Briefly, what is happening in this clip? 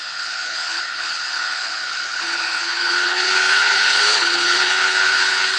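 Racing sidecar outfit's engine under hard acceleration on track, its pitch climbing steadily and dropping back again and again with the gear changes and braking, over a heavy rush of wind on the onboard microphone.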